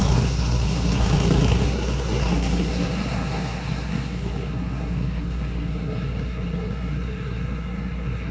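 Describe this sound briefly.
Vermeer SC30TX tracked stump grinder's gasoline engine running steadily at high speed, slowly growing fainter.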